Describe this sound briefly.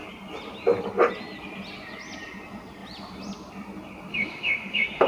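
A kitchen knife cutting through a peeled potato onto a plastic cutting board, as it is sliced into French-fry strips. There are a few separate cuts.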